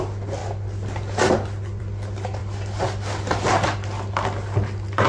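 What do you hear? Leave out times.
Cardboard packaging being torn open and handled.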